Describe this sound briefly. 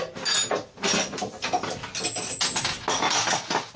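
Steel parts and tools of a heat press clinking and rattling as it is taken apart by hand: scattered small clicks.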